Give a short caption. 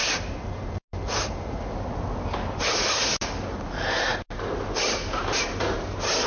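A woman sniffing the air through her nose again and again, about a dozen short sharp sniffs at irregular intervals, trying to catch a perfume scent.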